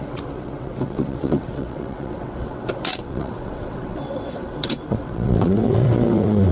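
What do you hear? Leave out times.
A car's engine heard from inside the cabin, idling with a low hum while stopped.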